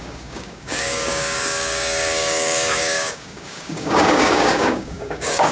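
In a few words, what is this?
hair clipper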